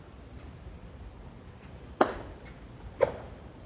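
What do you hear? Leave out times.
A hard jai alai pelota cracking against the court's wall and floor and smacking into a wicker cesta during a rally.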